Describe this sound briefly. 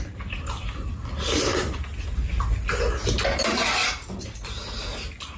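Eating at the table: spoons and chopsticks clicking against ceramic bowls.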